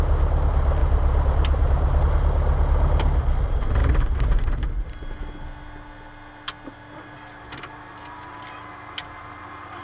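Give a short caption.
Diamond DA20's four-cylinder piston engine idling with a steady throb.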